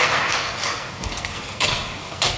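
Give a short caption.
Large audience applauding.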